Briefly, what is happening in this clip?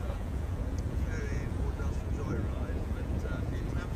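Steady low rumble of wind on the microphone and a tour boat's engine on an open top deck, with passengers talking in the background.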